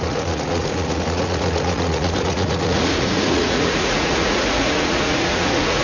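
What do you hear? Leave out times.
Two top alcohol funny car engines running loud and steady at the starting line, heard through a TV broadcast.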